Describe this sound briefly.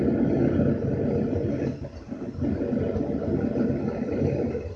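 Single-burner gas forge burner running with a steady low rushing noise during its first firing, curing the Satanite refractory lining.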